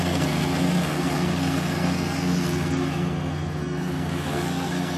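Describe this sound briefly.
Kubota ZD331 zero-turn mower's 1.3 L diesel engine running steadily at speed.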